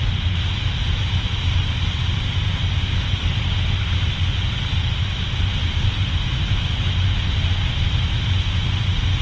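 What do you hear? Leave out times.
Motorcycle cruising at a steady speed: the engine runs evenly under a continuous rush of wind, with no change in revs or gear.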